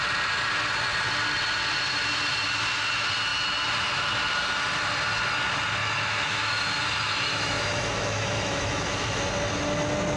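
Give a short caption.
Jet airliner's engines spooling up, likely for a takeoff roll.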